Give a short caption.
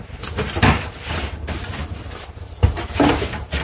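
A picture frame being handled on the floor while something is worked back into it.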